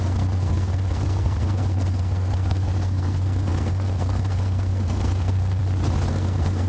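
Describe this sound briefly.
Car engine idling steadily, heard from inside the stripped-out cockpit as a loud, even low hum.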